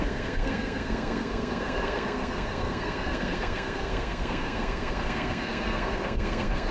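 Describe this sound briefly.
Steady rumble of distant traffic and engines, with a few sharp knocks of a knife cutting clam bait against a wooden pier rail.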